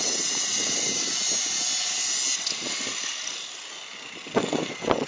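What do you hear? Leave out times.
Prestressing strand pusher machine running loudly: its electric motor and drive rollers feed a steel strand into the duct, a steady whirring over irregular rattling of the strand.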